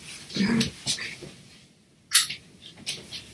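A person getting up and moving about a small room: scattered faint knocks and rustles, with one sharp click-like sound about two seconds in.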